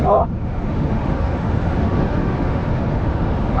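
Steady wind and road rush on the microphone of a Honda Click 125i V3 scooter cruising at about 45–50 km/h. The scooter's engine is quiet, with no distinct engine note standing out above the wind.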